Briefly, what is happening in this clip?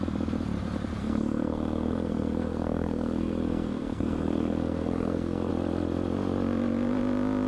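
Yamaha Warrior 350 quad's single-cylinder four-stroke engine, with an aftermarket Rossier exhaust, running under load on the trail.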